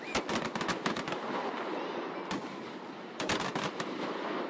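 Aerial fireworks exploding: a rapid string of sharp bangs and cracks about half a second in, then another quick cluster of bangs about three and a half seconds in, over a steady noisy background.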